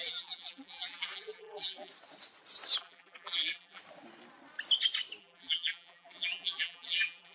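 Young macaques giving a rapid series of shrill, high-pitched squealing calls, short rising cries repeated every fraction of a second, with a few lower sliding coos near the start.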